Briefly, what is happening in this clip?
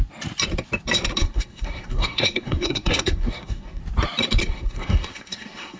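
Metal hand tools and parts clinking and knocking against a hydraulic pump on a workbench: a couple of sharp clicks.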